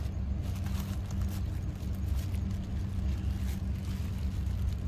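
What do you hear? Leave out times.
Steady low machine hum, like a motor running, with faint light rustling clicks over it.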